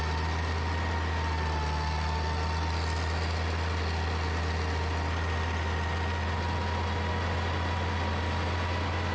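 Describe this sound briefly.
Heavy earthmoving machine's diesel engine running steadily and loud.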